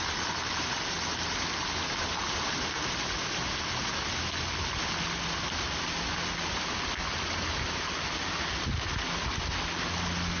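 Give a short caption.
Steady hiss of running and splashing water from garden fountain jets and cascades.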